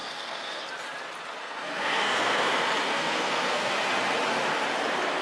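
Red coolant poured from a jug into the filler opening of a car's cooling system: a steady splashing pour, growing louder about one and a half seconds in, as the system is refilled.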